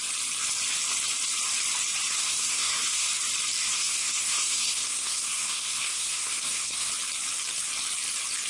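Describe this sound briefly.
Marinated chicken wings sizzling loudly in hot oil in a wok.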